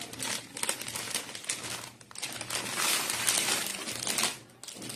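Clear plastic packaging crinkling and rustling in irregular bursts as a new garment is pulled out of its bag, loudest around the middle.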